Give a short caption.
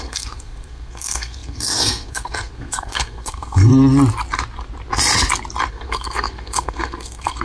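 Close-up chewing of a mouthful of raw green chili pepper, with irregular crisp crunches and wet mouth clicks.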